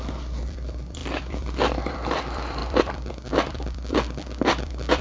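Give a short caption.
Close-up chewing of a mouthful of grilled steak kebab.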